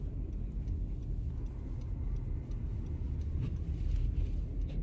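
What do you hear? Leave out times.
Steady low rumble of a car driving on a snow-covered road, heard from inside the cabin, with faint scattered ticks.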